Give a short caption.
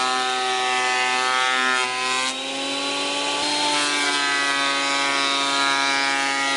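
Parkside PADM 1250 planer-thicknesser running in thicknessing mode, a steady motor whine with the hiss of the cutter block.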